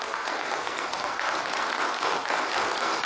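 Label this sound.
applause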